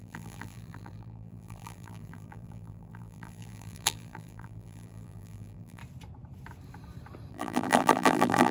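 Soft crinkling and ticking of dry wood shavings being pressed into a metal hobo stove, with one sharp click about halfway. About seven and a half seconds in, a much louder rapid, rhythmic rasping starts: a horseweed hand-drill spindle spun between the palms on a tulip poplar fireboard.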